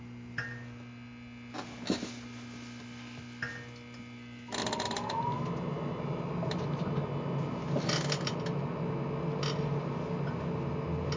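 Tram sounds: a low electrical hum with a few single clicks. About halfway in, a louder steady running noise of the moving tram starts, with a short rising whine as it sets off. There is a brief clatter near the end.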